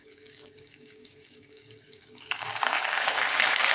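Milk-and-sugar sauce boiling in a nonstick frying pan, bubbling with a faint hiss until a loud, steady sizzling hiss comes in suddenly about two and a half seconds in.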